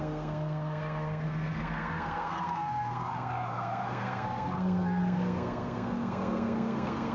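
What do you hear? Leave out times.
Car tyres squealing as a car is driven through a corner at the limit of grip.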